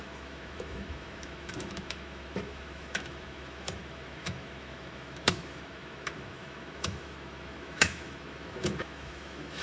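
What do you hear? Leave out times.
Small neodymium magnetic balls clicking sharply against one another as slabs and rows of them are pressed into place, the clicks coming singly at irregular intervals.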